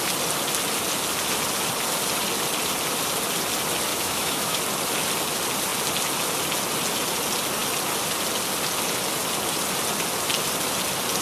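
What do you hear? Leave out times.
Steady rain hitting a moving truck's windshield and cab, heard from inside, with a few sharper drop ticks scattered through it.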